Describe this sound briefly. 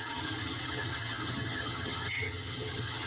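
Vibratory bowl feeder of an eyelet machine running: a steady low electromagnetic hum, with metal eyelets chattering and rattling against the steel bowl as they feed along its spiral track.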